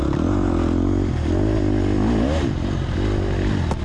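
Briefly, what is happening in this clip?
Off-road dirt bike engine being ridden hard, its revs rising and falling constantly.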